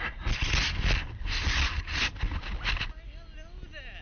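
Loud rubbing and scraping noise on a GoPro's microphone as the camera in its case is handled and moved, lasting about three seconds; then a voice.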